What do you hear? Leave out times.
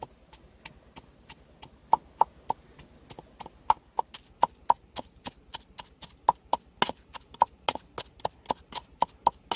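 Stone pestle pounding garlic, red chilies and salt in a wooden mortar.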